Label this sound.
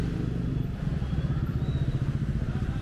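motorcycle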